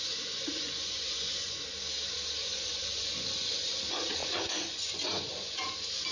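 Washed rice sizzling in hot butter and cumin in an aluminium pressure cooker, a steady hiss. About three and a half seconds in, a metal spoon starts scraping and knocking against the pot as the rice is stirred.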